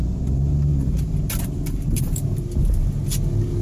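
Car interior while driving slowly: steady engine and road rumble, with a few sharp light rattles from inside the cabin about halfway through.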